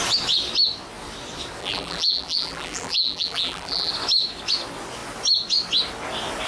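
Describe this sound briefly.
House sparrows chirping. A dense chorus of chirps over a noisy background.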